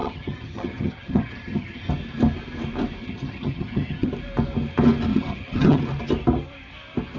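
Irregular clicks and knocks of small plastic and metal parts as a Traxxas Revo's rear bulkhead and differential housing are taken apart by hand, with a hex driver working on its screws.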